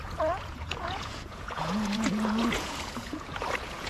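Paddle strokes splashing and water washing past an inflatable paddleboard being paddled hard. A brief, low humming call rises over it about two seconds in.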